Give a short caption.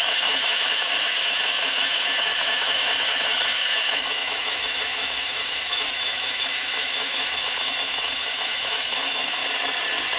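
Stihl battery-powered chainsaw running steadily as its bar nose cuts and shapes wood, a steady high whine over the hiss of the chain through the timber.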